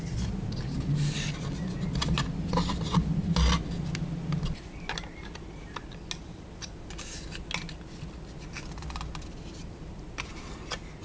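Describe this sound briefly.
Small clicks, scrapes and snips of plastic model-kit parts and tape being handled and cut at a workbench.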